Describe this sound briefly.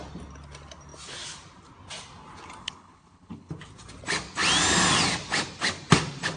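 Cordless drill with a hex driver bit driving hex-head roofing screws through steel ridge capping into corrugated roof sheeting.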